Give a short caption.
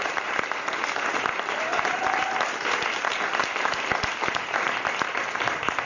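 Audience applauding steadily after a live dance performance.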